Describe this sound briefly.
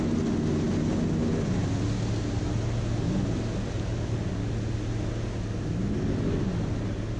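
Jeep Grand Cherokee ZJ's 5.2-litre V8 running at high revs through deep mud on 35-inch mud tyres, its revs rising and falling again and again.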